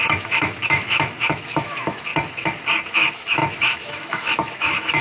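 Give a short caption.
Kitchen knife chopping a block of Javanese palm sugar (gula jawa) on a wooden cutting board.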